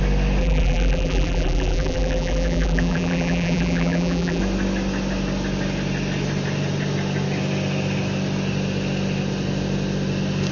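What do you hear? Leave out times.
A steady low mechanical hum with a few constant tones, like a small motor running without pause.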